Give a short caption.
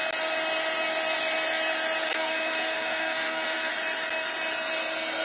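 Handheld craft heat tool running steadily, its small fan motor humming with a steady pitch under a rush of hot air, as it dries a still-wet layer of acrylic paint.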